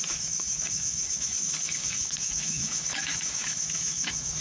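Steady high-pitched insect chorus, with a few scattered sharp clicks of cooked capiz shells being scraped and handled as the meat is taken out.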